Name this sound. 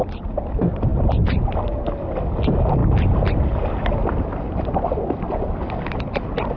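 footsteps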